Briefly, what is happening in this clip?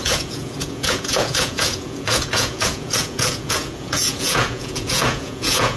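Knife chopping food on a cutting board.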